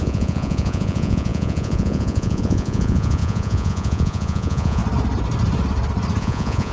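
Small wooden river boat's engine running steadily as a low rumble while it crosses the river.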